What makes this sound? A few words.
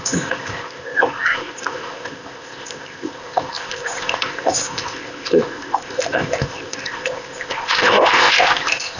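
fish splash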